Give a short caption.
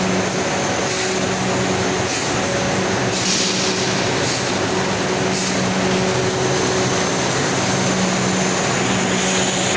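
Quail egg processing line machinery running.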